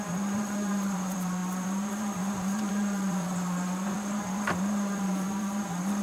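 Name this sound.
hum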